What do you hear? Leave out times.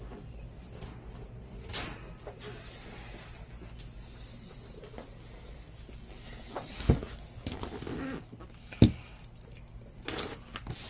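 A steady low hum.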